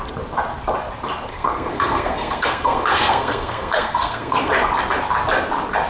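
A dog drinking from a bowl, lapping water in quick repeated laps, a few a second.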